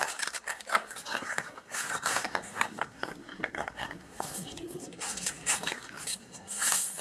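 Fabric carry bag being handled: a run of small irregular rustles, scrapes and clicks as hands rummage inside it and its Velcro pocket. A faint steady low hum comes in about halfway through.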